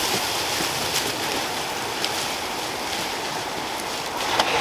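Steady rustling of dry leaf litter as a shot wild boar is dragged over the forest floor, with a few faint clicks along the way.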